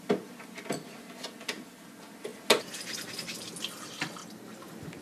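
Dishes and utensils clinking and knocking at a kitchen counter: about six sharp clinks spread over several seconds, with light water or pouring sounds.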